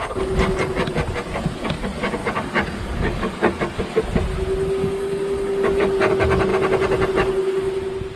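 Sailboat under sail in rolling seas: a steady rush of wind and water with small creaks and clicks, and a steady mid-pitched tone that comes in briefly near the start and again for the last four seconds or so.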